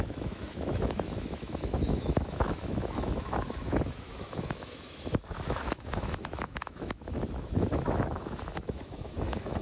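Typhoon wind of about 25–30 knots gusting hard against the microphone, with rain driving across the deck; the gusts rise and fall without a break.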